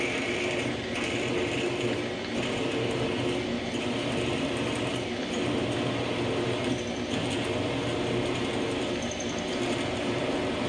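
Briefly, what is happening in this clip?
Small metal lathe switched on and running steadily, its motor and gear train whirring, while a twist drill in the tailstock chuck is fed into the spinning workpiece.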